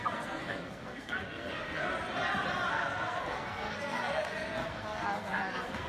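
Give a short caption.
Many spectators' voices shouting and calling out at once in a gymnasium.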